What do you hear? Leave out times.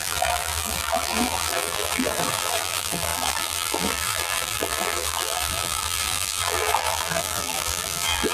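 Water running steadily.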